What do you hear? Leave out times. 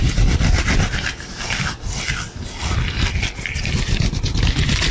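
Disposable gloves rubbing and rustling as gloved hands move fast right at a foam-covered microphone: a dense, continuous rustle with many sharp crackles, and low thumps where the hands brush the foam cover.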